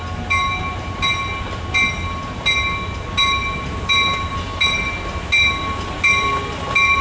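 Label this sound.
train bell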